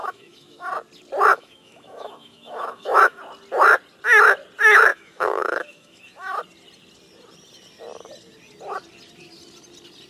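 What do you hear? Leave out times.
Frogs croaking.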